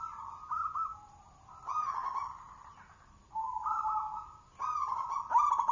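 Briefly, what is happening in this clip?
Zebra dove (perkutut) cooing.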